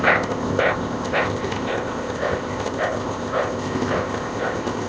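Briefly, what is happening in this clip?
Lionel Reading T1 4-8-4 O-gauge model steam locomotive and its train running on three-rail track.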